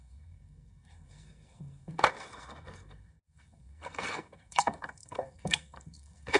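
Small plastic toy figures and cards being handled against a cardboard box: a handful of sharp knocks and short scrapes, the loudest about two seconds in and near the end.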